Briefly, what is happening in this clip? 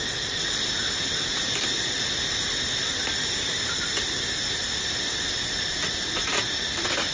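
Steady shrill insect chorus, with scattered short rips and crackles of adhesive tape being pulled off its roll and wrapped around bamboo frame joints.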